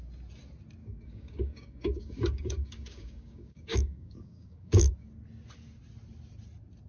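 Metal clinks and knocks as a rear disc brake caliper is handled over the rotor and set onto its bracket, with a quick run of small knocks, then two louder knocks about a second apart.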